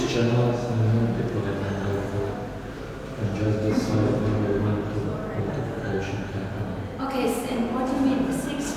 SEAM Werkstattstudio, concert pause, foyer ambience, students talking
(Sony PCM D50)